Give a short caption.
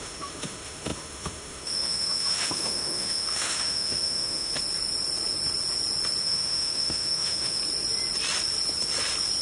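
Machete blade chopping and scraping into dry dirt, irregular short knocks, over a steady high-pitched drone of insects.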